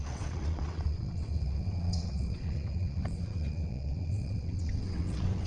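Insects trilling steadily in the background, a thin high-pitched trill, over a low rumble of walking and phone handling.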